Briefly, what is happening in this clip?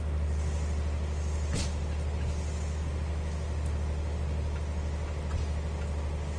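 A train running along the track, heard from the cab: a steady low rumble of the moving train.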